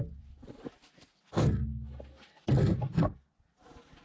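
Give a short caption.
Pointed wooden fence posts knocking and thudding against each other as they are lifted off a stack and dropped onto a load. About a dozen heavy knocks come at irregular intervals.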